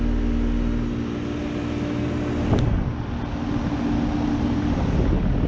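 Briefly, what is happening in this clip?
2007 Carrier Comfort Series 3.5-ton heat pump outdoor unit running in heat mode: the steady hum of its scroll compressor, which wears a sound blanket, together with the rush of its GE-motor condenser fan.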